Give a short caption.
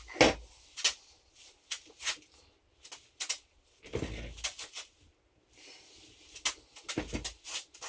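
Steel frame and loose hardware of a mower lift jack being handled and moved during assembly: irregular metal clanks, knocks and scrapes.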